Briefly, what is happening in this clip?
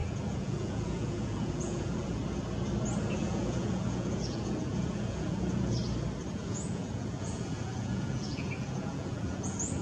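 Scarlet-backed flowerpecker calling.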